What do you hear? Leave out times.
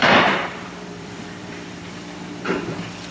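Equipment handled on a pastry work table.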